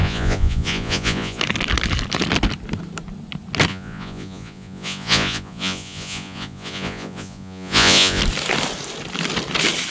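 Plastic zip-top bag crinkling and rustling as chicken pieces are handled into it, in many short rustles, with a louder burst of crinkling about seven and a half seconds in.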